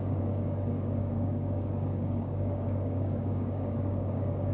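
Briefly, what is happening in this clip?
A steady low hum with a faint hiss in the background, with a few faint ticks scattered through it.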